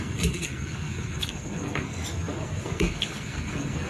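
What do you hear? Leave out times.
A metal fork clinking and scraping now and then against a ceramic plate as fettuccine is twirled up and eaten.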